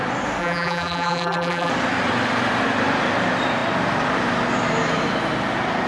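Steady road traffic noise: an even hiss with the low hum of vehicle engines coming and going.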